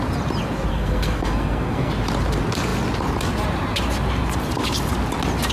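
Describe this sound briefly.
Racket-sport doubles play.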